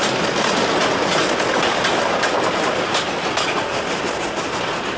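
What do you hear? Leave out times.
Metre-gauge steam train hauled by 4-6-0T tank locomotive E327 running past close by: a steady rush of running and steam noise, with wheels clicking over the rail joints.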